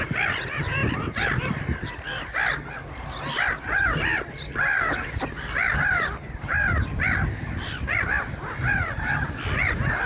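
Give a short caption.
A flock of gulls calling, many short calls overlapping in quick succession, over a low, uneven rumble.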